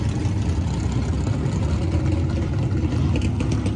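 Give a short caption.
Vintage drag-race gasser engines, a 1950s Corvette gasser and a Willys gasser, idling at the starting line with a loud, steady rumble.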